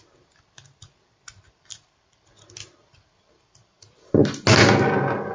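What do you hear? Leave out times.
Small sharp clicks and taps of die-cut cardstock pieces being pushed out of the cut sheet, scattered irregularly.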